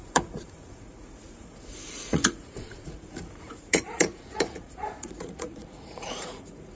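Snap ring pliers and a steel snap ring clicking and clinking against an A604/41TE transmission input drum as the ring is worked into its groove, with the drum's spring held compressed. Scattered sharp metallic clicks, several in quick succession near the middle.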